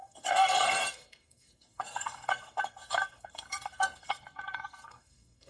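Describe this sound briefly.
Cooling weld spot and slag on concrete with faint scattered ticking and crackling.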